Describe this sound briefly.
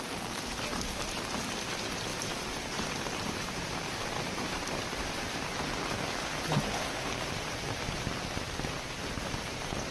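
Heavy rain falling steadily, with scattered sharper drop hits.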